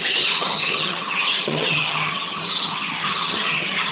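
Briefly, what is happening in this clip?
Many small birds chirping and calling together in a dense, continuous chorus.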